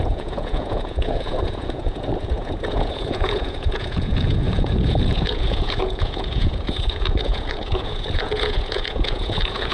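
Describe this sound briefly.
Mountain bike riding slowly over a gravel road: tyres crunching on loose stones, with frequent small knocks and rattles from the bike over the rough surface, and wind rumbling on the microphone.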